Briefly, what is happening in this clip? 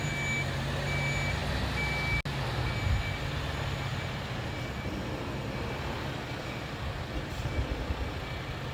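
Mercedes-Benz Arocs garbage truck reversing.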